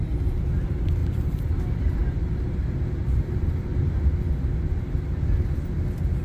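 Steady low rumble of a jet airliner heard from inside the cabin while it moves on the ground: engine noise and wheels on the pavement, with no rise or fall.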